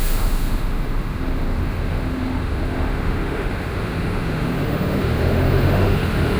Shandao Temple Station, Taipei - walking out of the Station
From the start out of the station platform, Then on the road to the ground floor, Binaural recordings, Sony PCM D50 + Soundman OKM II